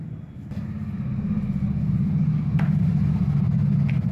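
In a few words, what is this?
motor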